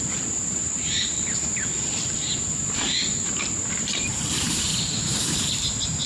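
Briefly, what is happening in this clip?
Rural ambience: a steady, high-pitched insect drone, crickets or similar.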